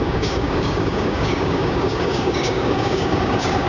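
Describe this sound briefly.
Norfolk Southern manifest freight train passing close by. Its three GE diesel locomotives, a D9-44CW, an ET44AC and an ES44AC, come up and go by first.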